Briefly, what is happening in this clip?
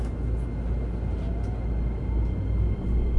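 Keikyu New 1000 series (1800 subseries) electric train heard from inside the front car, standing at the platform.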